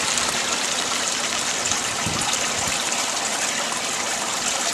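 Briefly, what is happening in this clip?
Steady, even hiss of background noise with no distinct sounds in it.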